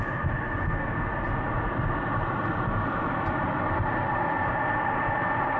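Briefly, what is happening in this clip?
Twin Pratt & Whitney F119 turbofans of an F-22 Raptor at taxi power.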